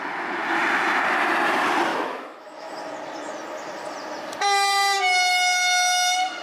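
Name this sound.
train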